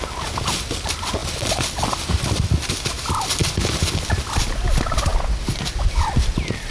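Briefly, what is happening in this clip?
A wild turkey flogging a decoy: repeated thumps, flapping wings and dry leaves rustling.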